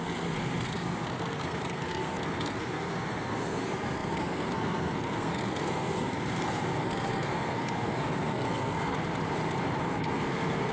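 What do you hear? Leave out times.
Steady road and engine noise of a moving car, heard from inside the cabin.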